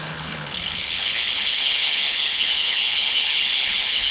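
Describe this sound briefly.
Vision Trimax 35 rear wheel's freehub buzzing steadily as its pawls ratchet while the wheel coasts on a stand, the pitch slowly falling as the wheel slows; the hub has about 7000 km of use.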